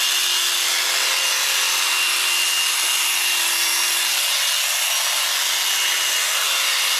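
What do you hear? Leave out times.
Electric sheep shears running steadily as they cut through a sheep's fleece, with a constant high whine over the noise of the motor and cutter.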